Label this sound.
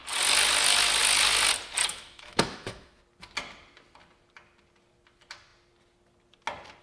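power tool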